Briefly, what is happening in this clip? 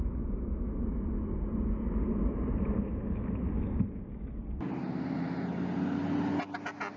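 Highway traffic passing close by, a steady wash of tyre and engine noise.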